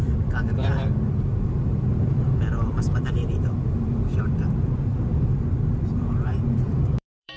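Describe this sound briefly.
A car driving at highway speed, heard from inside the cabin.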